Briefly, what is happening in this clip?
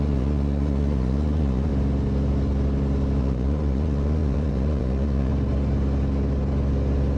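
River taxi's engine running as the boat travels along the river.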